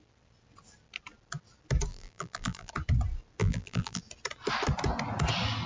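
Typing on a computer keyboard: a few light keystrokes, then a fast run of clicks from about one and a half seconds in as a password is entered, with a soft hiss under the last keystrokes.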